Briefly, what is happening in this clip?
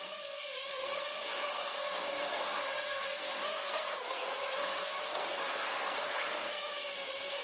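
DJI FPV drone's motors and propellers whining in flight, heard from a camera mounted on the drone: a steady buzzing hum whose pitch wavers slightly, over a rush of air.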